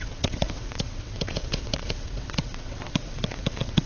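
Stylus tapping and scratching on a tablet screen during handwriting: faint, irregular ticks, a few each second.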